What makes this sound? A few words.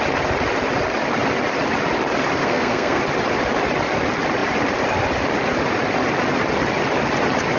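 rain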